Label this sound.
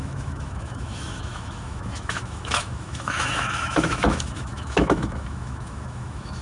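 handling noise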